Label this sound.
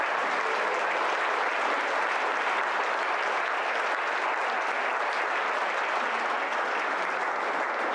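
applause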